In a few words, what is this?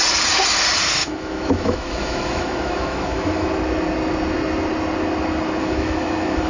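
lathe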